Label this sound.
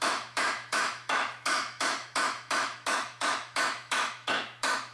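hammer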